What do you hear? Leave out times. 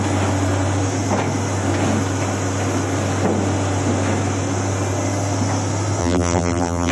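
Komatsu excavator with a scrap shear working: a steady diesel engine hum, broken now and then by clanks and knocks of heavy iron.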